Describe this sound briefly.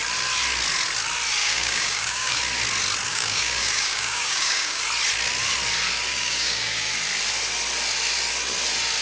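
Power sander running steadily on body filler, a dense sanding hiss over a motor whine that wavers slightly in pitch.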